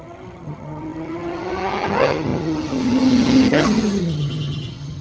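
2016 Yamaha R6's 600cc inline-four through a Graves full exhaust system, accelerating toward the listener with a climbing engine note. It shifts up about two seconds in, is loudest as it passes close about three and a half seconds in, then the note drops as it moves away.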